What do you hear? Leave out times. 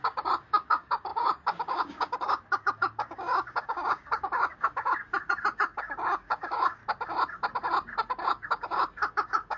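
Chukar partridge calling: a long, rapid run of short repeated notes.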